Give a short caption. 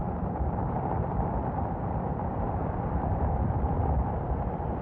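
Steady rushing noise of heavy rain outdoors, with a low rumble from wind buffeting the microphone.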